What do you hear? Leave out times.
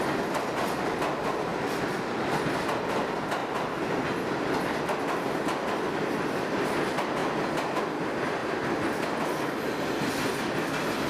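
R46 subway train pulling out of an underground station.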